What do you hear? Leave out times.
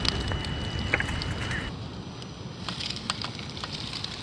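A 1:10-scale RC rock crawler, a Vaterra Ascender, driving over rocks and dry leaves.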